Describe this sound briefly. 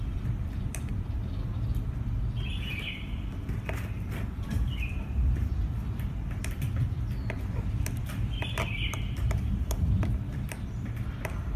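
Scattered sharp clicks of small plastic remote-control buttons being pressed.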